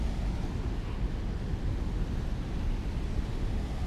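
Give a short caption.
Water rushing over a dam spillway: a steady, even rush of white noise.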